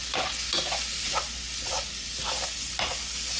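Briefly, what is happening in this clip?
Ground beef sizzling as it browns in a nonstick skillet, with a spatula scraping and tapping against the pan many times as the meat is broken up and stirred.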